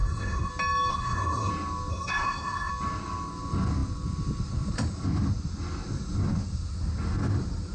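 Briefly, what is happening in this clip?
Nevada Northern No. 40, a 1910 Baldwin 4-6-0 steam locomotive, moving slowly.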